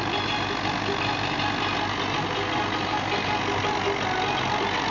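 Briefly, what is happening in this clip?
Belarus 510 tractor's diesel engine running steadily as it pulls and drives a Jaggatjit straw reaper, with the reaper's chopping machinery running along with it in one continuous mechanical din.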